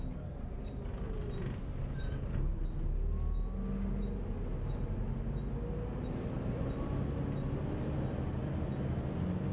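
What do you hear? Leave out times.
Volvo B7TL double-decker bus's six-cylinder diesel and gearbox heard from the upper deck while under way, with the whining tone that earns it the nickname 'hoover'. The pitch climbs as the bus pulls away and works through the gears, and falls back as it eases off, several times over.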